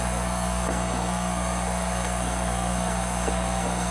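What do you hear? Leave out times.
Steady electrical mains hum, with a few faint small ticks.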